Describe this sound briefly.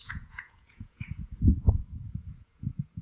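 Handling noise on a handheld microphone: a scatter of low thumps and knocks as it is carried about.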